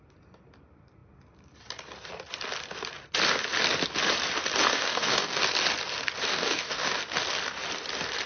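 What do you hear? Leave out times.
Sheet of wrapping paper crinkling as it is handled and folded around a cardboard box.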